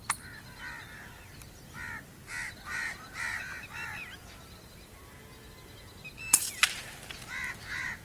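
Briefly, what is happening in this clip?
Birds calling in runs of rapid, harsh notes that come and go, with a few sharp cracks.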